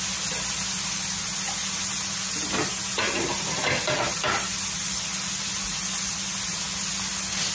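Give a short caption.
Flour-battered pollock fillets frying in hot grease: a steady sizzle.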